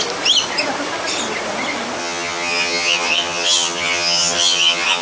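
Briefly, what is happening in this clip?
Rainbow lorikeets chattering with short, shrill chirps and screeches, scattered throughout.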